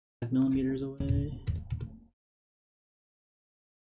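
A short hummed voice sound, then about a second of quick keystrokes on a computer keyboard as a number is typed in.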